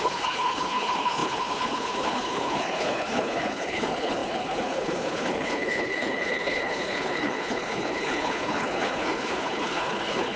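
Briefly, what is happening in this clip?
New York City subway train pulling away, its traction motors whining in steady tones that glide upward in pitch as it speeds up, over loud running noise.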